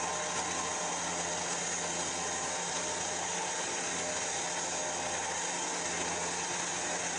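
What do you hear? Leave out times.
Electric trailer winch motor running steadily under load, reeling in its cable to pull a race car up onto the trailer. It starts abruptly and holds an even whir.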